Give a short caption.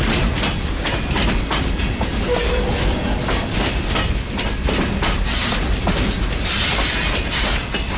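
A loaded freight train's cars, boxcars, tank cars and covered hoppers, rolling past close by: a steady low rumble of steel wheels on rail, with constant clicking and clanking as the wheels cross the rail joints.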